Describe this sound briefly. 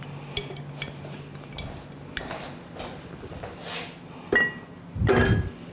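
Glassware clinking and knocking on a wooden worktop: a glass oil bottle and a small glass bowl. A few sharp clinks, one ringing briefly.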